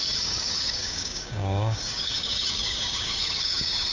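Steady high-pitched drone of insects in the summer riverside grass. About one and a half seconds in, a short low hum-like vocal sound is heard.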